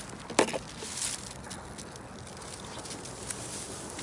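Rustling of dry fallen leaves underfoot, with scattered light clicks and one sharper click about half a second in.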